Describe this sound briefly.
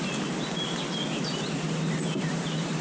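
Small birds chirping and whistling in quiet woodland, over a faint steady background hush.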